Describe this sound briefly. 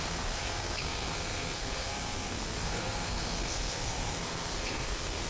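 Common wood pigeon singing.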